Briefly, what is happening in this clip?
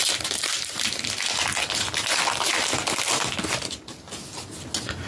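Foil Pokémon booster-pack wrapper crinkling and crumpling in the hands.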